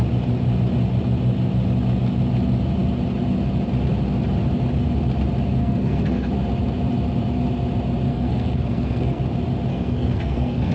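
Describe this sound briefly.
Scania K380 coach's rear-mounted DC12 inline-six diesel running steadily under way at road speed, heard from inside the passenger cabin as a continuous low drone.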